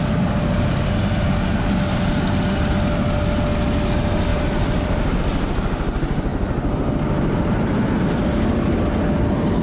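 Helicopter running on the ground at close range: steady rotor and turbine noise with a high thin whine over it.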